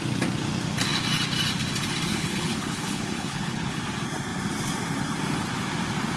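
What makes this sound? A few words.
traffic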